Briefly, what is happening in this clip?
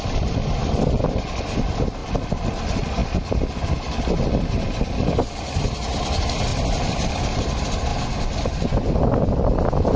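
Steady low rumble of a small boat moving along on the water.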